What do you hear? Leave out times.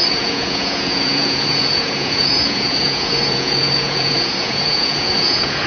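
Night rainforest ambience: a steady, high-pitched insect chorus over a background hiss.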